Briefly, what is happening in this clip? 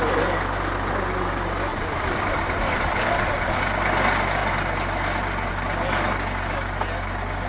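Indistinct voices of ambulance crew working over a casualty, mixed with vehicle engines running, over a steady low electrical hum.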